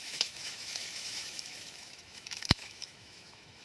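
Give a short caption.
About fifteen sharp clicks and cracks at uneven intervals.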